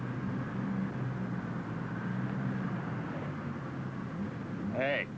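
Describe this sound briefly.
City street ambience: traffic running with the hubbub of people's voices.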